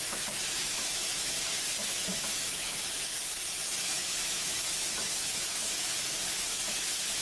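Sliced bell peppers and onions sizzling steadily in hot olive oil in a skillet while tongs toss them, with a few faint clicks from the tongs.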